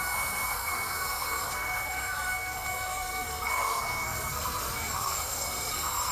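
Autofy Dusto 120 W handheld car vacuum cleaner running with a steady whine as its crevice nozzle sucks dust off a car's carpeted floor mat.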